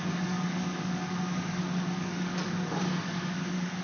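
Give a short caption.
Diesel engine of a Volvo EC480E high-reach demolition excavator running steadily.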